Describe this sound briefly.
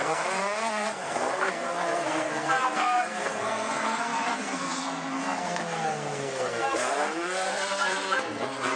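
Several dirt-track autocross race cars running together, their engines revving up and down as they brake and accelerate around the track.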